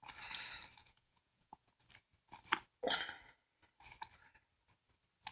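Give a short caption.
Plastic shrink wrap on a Blu-ray case being torn and pulled loose, crinkling in four or five short bursts.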